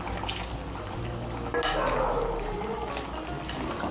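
Spiced potato curry bubbling at a boil in a pan, with a sudden splash about two seconds in as fried stinging catfish (shing) pieces go into it. A spatula works in the pan.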